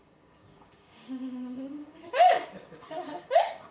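A woman's short hum, then two brief laughs that rise in pitch, about a second apart.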